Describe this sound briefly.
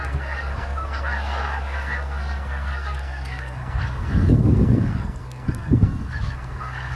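A large flock of geese honking in flight overhead, with many calls overlapping without a break.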